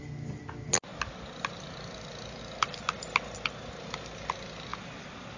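Scattered, irregular light metallic clicks and ticks from a metal garden wind spinner turning in the wind, after a low steady hum ends with a sharp click about half a second in.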